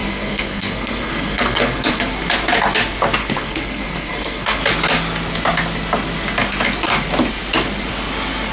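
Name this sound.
printer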